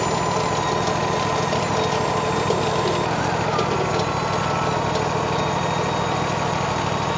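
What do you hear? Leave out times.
Wood-Mizer LT40 portable sawmill's engine running steadily, its load and pitch shifting several times with a brief rising glide as the hydraulic log loader lifts the log onto the deck.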